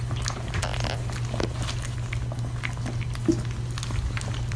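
Cavalier King Charles Spaniel puppies eating soft food from a steel feeding bowl: faint, irregular clicks of chewing and licking.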